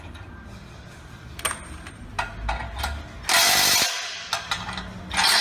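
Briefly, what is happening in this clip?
Hand lever grease gun being worked on a sawmill shaft's grease fitting: scattered metal clicks.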